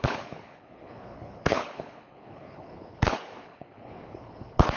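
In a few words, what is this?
firework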